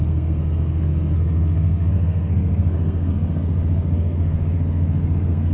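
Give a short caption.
Mack Granite dump truck's diesel engine running under way.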